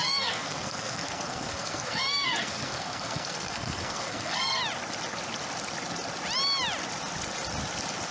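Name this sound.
kitten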